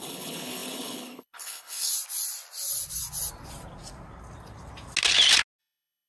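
Maroon Scotch-Brite 7447 abrasive pad scrubbing a brushed titanium bike tube in several quick hissing strokes, rubbing out scratches along the grain. Near the end a short loud rush, then the sound cuts off to silence.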